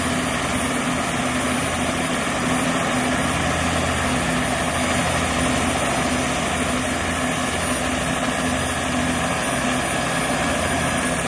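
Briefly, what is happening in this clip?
Bell 206B-3 JetRanger III helicopters running on the ground, their turbine engines and rotors giving a steady whine.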